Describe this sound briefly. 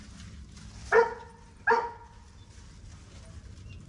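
Giant Schnauzer puppy barking.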